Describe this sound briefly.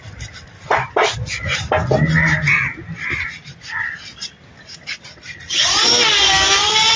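Hand-sanding of a carved wooden table base: sandpaper rubbing and scratching on the wood in short strokes with a few sharp scrapes.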